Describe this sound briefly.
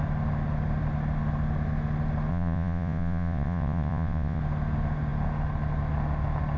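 Light aircraft's Rotax 912 engine and propeller running steadily at constant power, a continuous even drone with no change in pitch or level.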